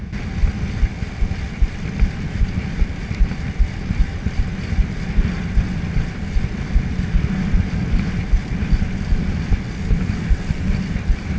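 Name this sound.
wind noise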